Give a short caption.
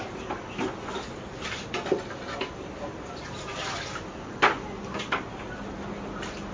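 Water dripping and splashing in buckets and pots, with scattered short clinks and knocks of the containers being handled.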